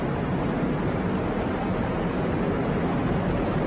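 Atlas V rocket's RD-180 first-stage engine and four solid rocket boosters firing during ascent just after liftoff: a steady, unbroken rushing noise that holds the same level throughout.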